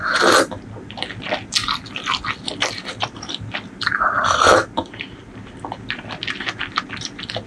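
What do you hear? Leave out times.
Close-miked eating sounds.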